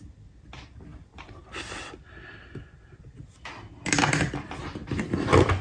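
Light clicks and taps of small tools and parts being handled at a workbench, then louder, denser handling noise for about the last two seconds.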